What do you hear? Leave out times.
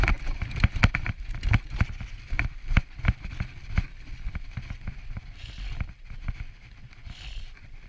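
Mountain bike rattling and knocking over rough, snow-covered ground.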